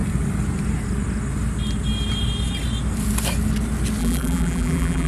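Steady low engine rumble with a constant hum, like a motor vehicle running, and a brief faint high-pitched horn toot about one and a half seconds in.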